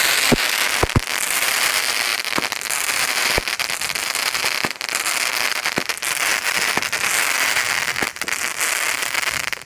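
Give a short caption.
Fireworks going off.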